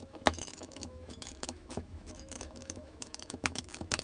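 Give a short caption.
Steel wrench clicking and clinking as it is worked on the bolts of a bearing separator and puller to draw a stuck, torch-heated bearing race off a differential shaft. The clicks come irregularly.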